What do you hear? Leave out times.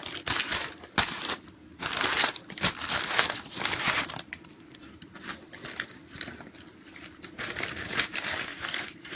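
A sheet of paper crinkling and rustling in quick bursts as it is handled over the wet spray-painted board, with a few longer hisses later and several sharp knocks.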